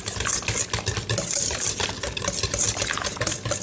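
Wire balloon whisk beating a thin, liquid batter in a stainless steel bowl: a fast, irregular run of clicks and wet swishes as the wires hit the bowl.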